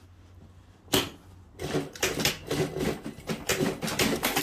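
Industrial single-needle sewing machine stitching in short, uneven runs of rapid clicking, sewing back and forth to lock the end of a seam. A single sharp click comes about a second in, before the stitching starts.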